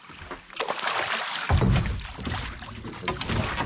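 Water splashing and sloshing as a hooked spurdog thrashes at the surface and is scooped into a landing net, with a loud thump just under two seconds in.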